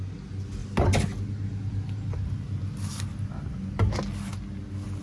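An alloy wheel and tire being handled as it comes off the hub and is laid down on pavement: two sharp knocks, the louder about half a second in and another about three seconds later, over a steady low hum.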